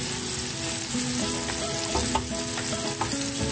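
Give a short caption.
Sliced red onions sizzling as they fry in hot oil in a pot, stirred with a spoon; a steady hiss throughout.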